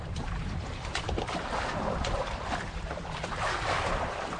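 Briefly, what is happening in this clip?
Wind buffeting the microphone over the wash of sea waves, swelling and easing, with a few small sharp clicks.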